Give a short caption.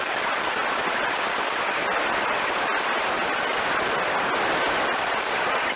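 Loud, steady radio static hiss from a NOAA Weather Radio receiver.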